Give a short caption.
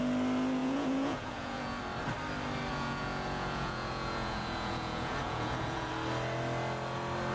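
Superlite Eagle Coupe race car engine at full throttle, heard from the cockpit.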